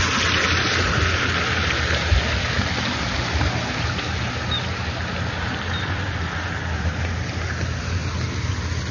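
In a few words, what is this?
ambient noise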